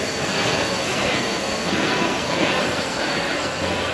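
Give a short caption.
Freight train rolling past: a steady rumble of steel wheels on rail.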